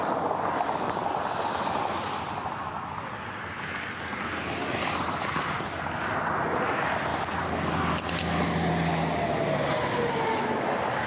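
Interstate traffic passing at speed: steady tyre and engine noise from cars and trucks. In the second half a heavy truck's engine drone comes in, with a vehicle's whine falling in pitch as it goes by.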